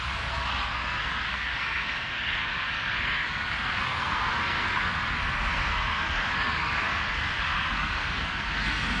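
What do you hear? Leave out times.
SBB Re460 electric locomotive with double-deck coaches approaching along the line: a steady low rumble and a rail hiss with a whine that wavers up and down in pitch.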